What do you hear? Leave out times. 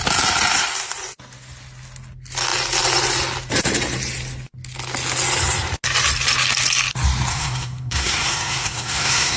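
Small beads poured from cups into metal and glass bowls, rattling and clinking in several bursts.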